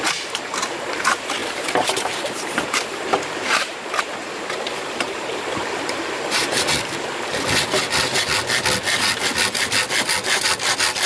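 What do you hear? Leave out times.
A hand tool working wood in fast, regular back-and-forth strokes, going on throughout.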